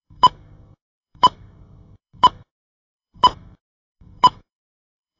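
Countdown-leader beeps: a short, sharp beep exactly once a second, six times, each marking the next number down. A faint low rumble follows each beep.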